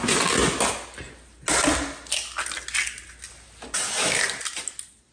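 Eggs being cracked into a food processor bowl: a sharp shell crack about one and a half seconds in, with lighter clicks and handling noise around it.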